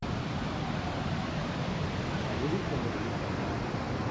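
Masila Falls waterfall: falling water making a loud, even rushing noise that cuts in abruptly about a quarter of a second in, after a moment of silence.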